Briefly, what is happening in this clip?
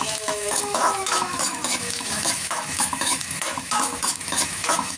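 A metal spatula scrapes and clicks against a metal wok, stirring sliced onions and garlic that sizzle steadily in hot oil.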